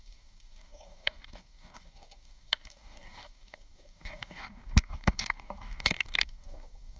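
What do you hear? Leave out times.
Water heard through a GoPro held underwater: a muffled, steady sloshing and gurgling, broken by scattered sharp clicks and knocks.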